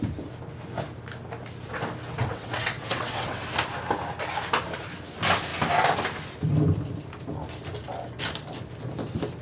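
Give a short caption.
Paper rustling with irregular small clicks and knocks as sheets are pulled off a corkboard, over a low steady hum.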